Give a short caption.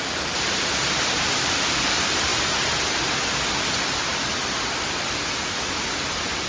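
Tropical-storm wind rushing through the trees.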